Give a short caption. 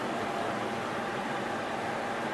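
Stanko 6T12 milling machine running at 200 rpm, its face mill on the horizontal spindle taking a 1 mm cut across cast iron. Steady, even noise of motor, gears and cutter, with a few faint steady tones over it.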